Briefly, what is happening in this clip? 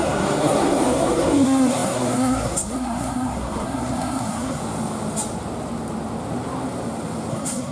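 Diesel engine of a loaded Mitsubishi light truck labouring as it climbs past close by, its note rising and falling, with a few brief sharp ticks over it.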